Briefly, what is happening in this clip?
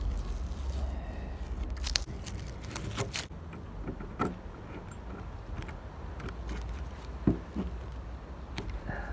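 Utility knife blade scraping and clicking against a surfboard's plastic fin box as paint is cut away from it. Irregular sharp clicks and short scrapes play over a low steady rumble.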